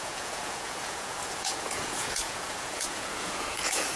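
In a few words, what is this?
clicks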